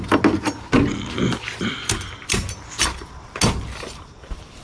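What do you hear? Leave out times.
Machete chopping into an alligator gar's hard, armoured scaled skin.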